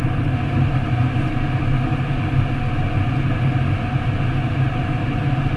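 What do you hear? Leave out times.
Steady low rumble of a car driving at speed through a road tunnel, heard from inside the cabin: tyre and engine noise that stays even throughout, with no distinct events.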